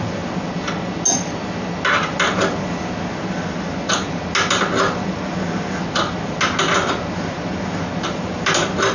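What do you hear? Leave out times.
Morse taper 2 reamer being turned by hand with a wrench in a spindle bore, taking a very light pass.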